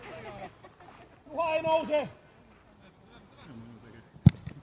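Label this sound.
football kick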